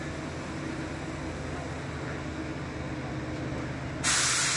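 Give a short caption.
Southeastern Class 395 Javelin electric train standing at the platform, its equipment giving a steady low hum.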